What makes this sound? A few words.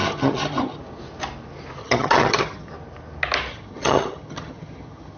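hand saw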